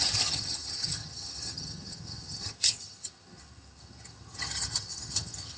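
Dry sticks and twigs rustling and snapping as they are handled and broken for a fire, with one sharp loud crack about two and a half seconds in.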